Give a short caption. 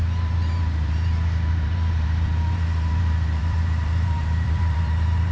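Steady low engine drone of a tractor running on the beach sand.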